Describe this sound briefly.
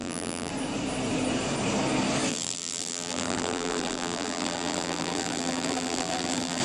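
A DB class 628 diesel multiple unit running past at close range, its underfloor diesel engine running.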